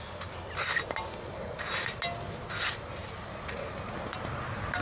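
Gloved hands twisting and handling the pump fitted to a red MSR liquid-fuel bottle: three short rasping rubs about a second apart, then scattered sharp clicks of plastic and metal.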